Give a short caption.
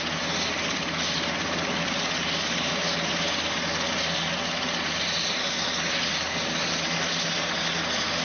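Super Puma-family twin-turbine helicopter running on the ground with its rotors turning: a steady turbine whine over rotor and engine noise, holding an even level throughout.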